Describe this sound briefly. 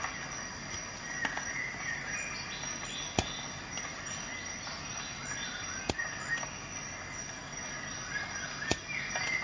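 Outdoor ambience.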